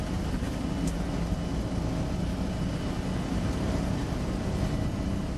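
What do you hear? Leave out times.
Embraer 170's General Electric CF34-8E turbofans spooling up to takeoff thrust.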